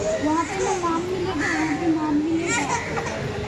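Voices of children and adults around the ceremony, with one child's voice drawn out in a long wavering cry through the middle.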